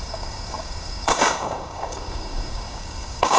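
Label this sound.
shotgun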